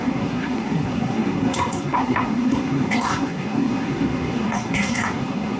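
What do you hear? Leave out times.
Metal spatula scraping and clinking against a stainless steel wok as thick masala paste is stirred and fried.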